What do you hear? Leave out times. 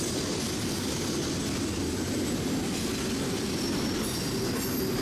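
Diesel freight locomotive approaching a grade crossing, its engine droning.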